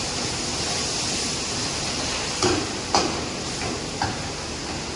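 Metal ladle clanking and scraping against a pan on a gas stove, three short clanks around the middle, over a steady hiss.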